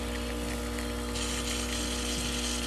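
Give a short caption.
Breville espresso machine's vibratory pump running steadily as it pulls a shot of espresso.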